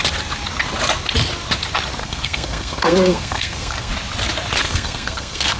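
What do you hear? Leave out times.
Footsteps on a dirt path scattered with dry leaves, walking at a steady pace.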